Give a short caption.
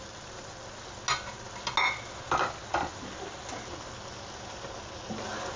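Fried cauliflower pieces sizzling faintly in Manchurian sauce in a nonstick wok as they are stirred in.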